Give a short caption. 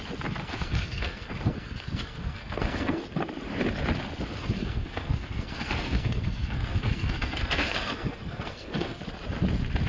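Specialized Enduro Comp mountain bike on a wet, muddy trail descent: steady wind on the microphone over the tyres rolling through mud, with irregular knocks and rattles from the bike.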